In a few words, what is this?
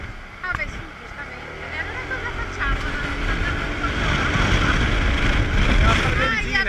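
scooter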